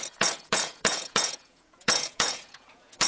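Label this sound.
hammer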